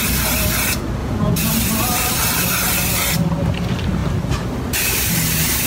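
Evo dry wax spray can misting onto curled hair in three hissing bursts: a short one at the start, a longer one of about two seconds, then another short one near the end.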